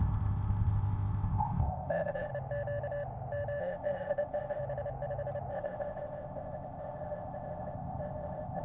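Elecraft KX2 transceiver's speaker: receiver hiss, a short beep as the band is switched to 17 meters about one and a half seconds in, then a Morse code (CW) signal keyed on and off in dots and dashes on a single steady tone over the band noise.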